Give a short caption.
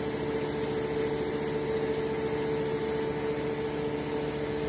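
Model 198 electric hammer mill, a 5.3 hp 220 V single-phase motor, running steadily with a constant hum as wood chips are fed into it and ground through its 6 mm screen.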